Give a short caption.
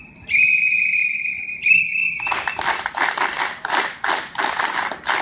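A drill whistle blown in three steady blasts, two long ones and a short one, giving drill commands.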